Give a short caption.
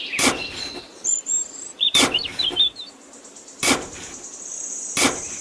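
Sharp scrapes and taps of a small metal trowel working damp sand, with plastic being handled, over birds chirping throughout.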